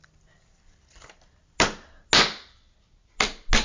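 Glitter slime being slapped and beaten by hand: four sharp smacks in two pairs, starting about two seconds in.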